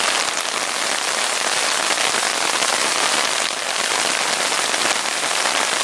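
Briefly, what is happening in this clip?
Torrential rain pouring onto a river, a steady even hiss with no let-up.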